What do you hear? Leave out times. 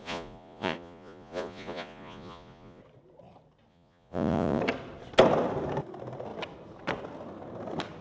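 Skateboard wheels rolling and clattering, with sharp clacks of the board and trucks hitting concrete.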